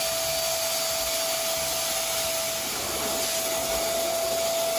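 Portable electric balloon pump running steadily, blowing air into a foil balloon, a steady rush of air with a constant motor hum.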